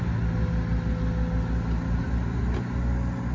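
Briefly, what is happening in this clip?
Crawler excavator's diesel engine running steadily under working load as the machine swings, digs and dumps soil, with a few brief knocks.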